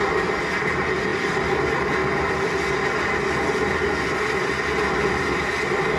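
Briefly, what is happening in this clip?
Continuous roar and hiss of massed fireworks rockets in a cordà, played back over a hall's loudspeakers. The sound is steady and even, with no single bangs standing out.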